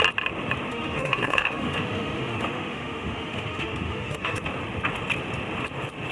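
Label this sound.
bicycle tyres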